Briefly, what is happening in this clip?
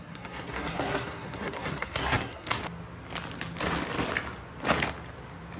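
Blue woven polypropylene tote bag crinkling and rustling in irregular bursts as bedsheets are stuffed into it and the bag is handled, with fabric rustling along with it.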